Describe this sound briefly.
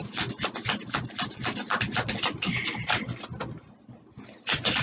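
Oracle cards being shuffled by hand.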